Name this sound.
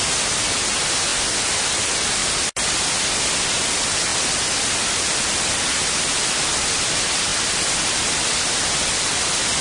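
TV static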